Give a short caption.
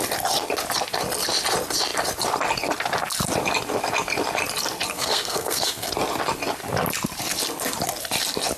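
Close-miked eating sounds: chewing and biting into spicy tteokbokki and a sauce-dipped fried seaweed roll, with crunches from the fried batter. The sound is a dense, irregular run of small clicks and crackles.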